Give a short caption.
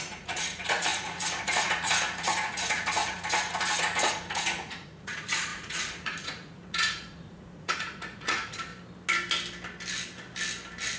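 Ratchet wrench clicking in quick runs as nuts are snugged lightly onto the case-half studs of a VW Type 1 engine case.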